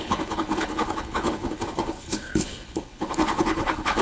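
A coin scratching the coating off a paper scratch card in quick, faint strokes, with a short pause about three seconds in.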